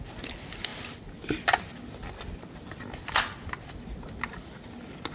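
Plastic clicks and knocks from a Power Trains Auto Loader City toy loader being worked by hand: a few light clicks, with one sharp click about three seconds in.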